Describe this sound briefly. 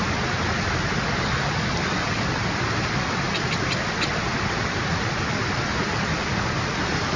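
Steady rushing outdoor background noise, like distant road traffic.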